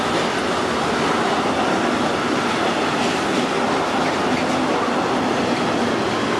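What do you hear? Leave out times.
Long intermodal freight train, its wagons loaded with semi-trailers and containers, rolling past at speed with a steady rumble of wheels on rail.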